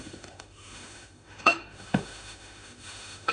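Eating fried fish by hand from a plate: soft handling noise with a few sharp clicks and taps, two close together about one and a half seconds in and one more near the end.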